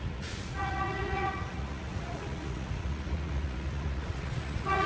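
Vehicle horns honking in short steady-pitched toots, about a second in, faintly midway and again near the end, over a steady low rumble of street traffic.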